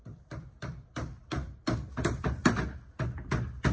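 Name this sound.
hammer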